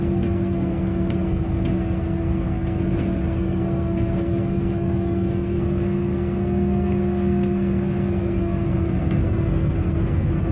bus ride through the city from a passenger’s point of view.